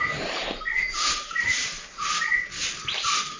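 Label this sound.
bird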